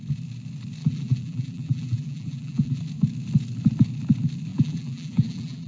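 Stylus tapping and sliding on a touchscreen while handwriting, as light irregular clicks a few times a second, over a steady low hum.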